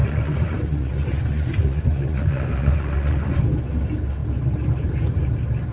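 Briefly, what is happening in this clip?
Engine running steadily with road noise, heard from a moving vehicle driving a winding mountain road behind a truck.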